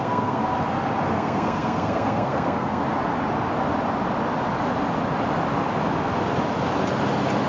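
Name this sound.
ambulance siren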